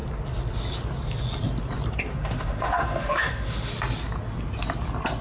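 American Bully dogs eating chunky food from a bowl: short, scattered chewing and crunching clicks, busiest about two and a half to three and a half seconds in.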